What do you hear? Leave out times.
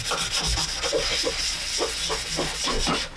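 Fine 600-grit foam sanding pad rubbed by hand in quick back-and-forth strokes over a white plastic toy kitchen piece. The plastic is being scuffed so paint will hold without primer.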